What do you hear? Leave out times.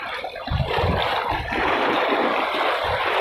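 Sea surf washing and splashing against shoreline rocks, a steady rush of water.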